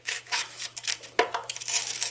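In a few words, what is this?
metal tool scraping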